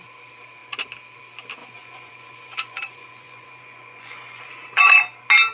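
Metal-on-metal clinks and clanks from handling the pipe and fittings of a well pump being pulled: a few light taps, then two louder ringing clanks about four and a half seconds in. A faint steady high whine runs underneath.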